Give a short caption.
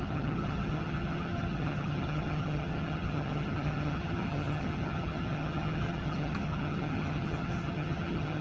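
Steady cabin noise of a Boeing 737-800 airliner taxiing after landing, its jet engines running at low power as an even low hum.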